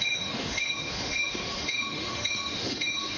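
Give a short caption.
Diesel locomotive passing slowly, engine running and wheels rolling on the rails.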